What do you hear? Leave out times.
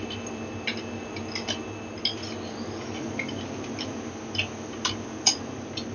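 Irregular light metallic clicks and clinks of bolts being handled and fed by hand into the bolt holes of a CNC lathe's driven-tool turret, over a faint steady hum.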